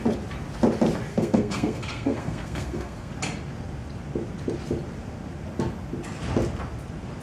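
Dry-erase marker writing on a whiteboard: a run of short, irregular taps and scratchy strokes, busiest between about a half and two seconds in.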